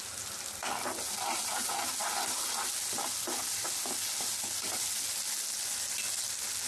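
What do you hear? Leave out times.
Chopped onion and ginger-garlic paste sizzling in hot oil in a frying pan, with a steady hiss. Several bouts of a perforated metal spatula stirring and scraping against the pan.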